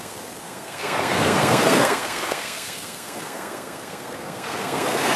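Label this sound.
ocean waves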